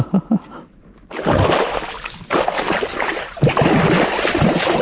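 Splashing in shallow water as a hooked bullseye snakehead thrashes while being grabbed by hand. It starts about a second in and goes on as a fast, irregular run of splashes.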